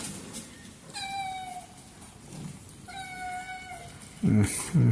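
A kitten meows twice, each a high, thin call about a second long that falls slightly in pitch. Near the end come two short, low vocal sounds that are louder than the meows.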